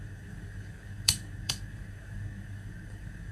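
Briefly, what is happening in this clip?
Plastic body shell of a small toy quadcopter being squeezed together by hand.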